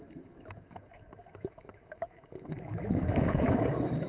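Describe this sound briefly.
Scuba diver's exhaled bubbles heard underwater.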